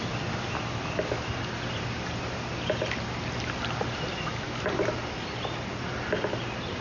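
Muffled underwater sound in a swimming pool, picked up by a submerged camera: a faint steady low hum with a few short soft clicks spaced a second or two apart.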